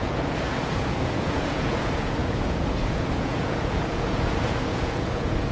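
Wind buffeting the microphone at the open waterfront: a steady rushing hiss with a ragged low rumble underneath.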